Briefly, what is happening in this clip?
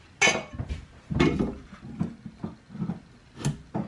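Hand tools knocking and clinking against a wooden leg held in a vise.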